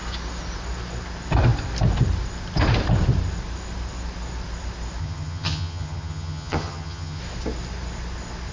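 Handling noises at an organ console as the organist gets ready to play: a cluster of knocks and thumps about one to three seconds in, then two sharp clicks about a second apart, over a steady low hum.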